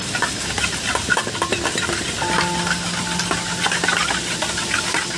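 Raw eggs with chopped coriander being beaten with a flat metal spatula in an aluminium bowl: quick, irregular clicks of the spatula striking the bowl over the wet slosh of the eggs.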